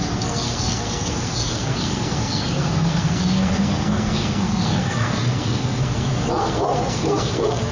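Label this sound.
bird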